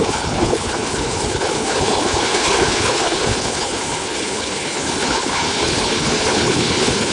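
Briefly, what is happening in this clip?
Storm surf breaking on a sandy beach and among large boulders.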